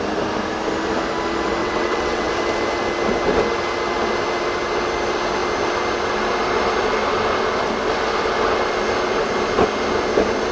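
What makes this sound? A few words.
car gearbox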